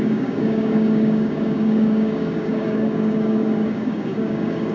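A steady mechanical drone holding one low pitch, with a steady hiss behind it.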